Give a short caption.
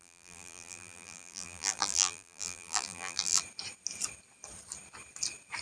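A person eating a mouthful of fried instant noodles close to the microphone.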